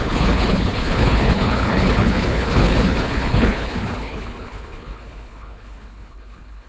rudolstadt, station, ICE passing
At the station. The sound of an Intercity Train passing by. Unfortunately for the citizen of Rudolstadt the Intercity Trains don stop here but only drive thru the station..
soundmap d - topographic field recordings and social ambiences